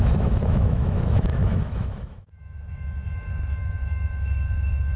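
Wind rumbling on the microphone, which cuts off abruptly about two and a half seconds in. Then the horn of an approaching Amtrak P42DC locomotive sounds a faint, steady chord of several notes in the distance over a low rumble.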